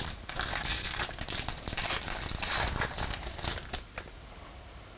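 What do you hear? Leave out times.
Foil wrapper of a trading-card pack being torn open and crinkled by hand.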